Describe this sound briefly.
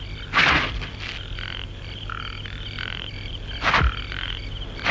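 A faint chorus of frogs croaking steadily in the background, with about six short, sharp knocks over it.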